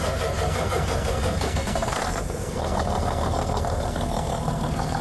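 Semi truck's diesel engine idling steadily, with a brief change in tone about two seconds in.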